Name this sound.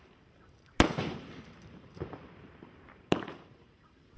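fireworks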